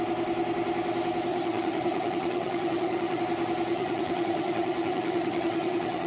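An air compressor runs steadily with a fast, pulsing hum while a paint spray gun hisses. The hiss cuts out just after the start and comes back about half a second in.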